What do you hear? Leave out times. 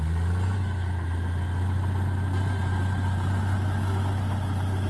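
Heavy diesel engine of earthmoving machinery running steadily.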